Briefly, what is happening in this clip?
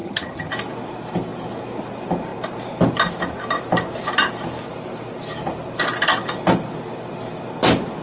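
Metal engine parts clinking and knocking as they are handled: a Briggs & Stratton vertical engine's crankshaft and block being fitted together and turned over on a workbench.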